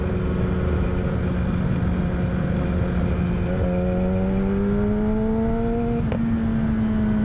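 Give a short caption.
Kawasaki ZX-10R's inline-four running through a Graves titanium full race exhaust at road speed, with wind rushing over the microphone.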